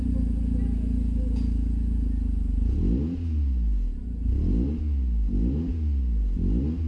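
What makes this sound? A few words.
car exhaust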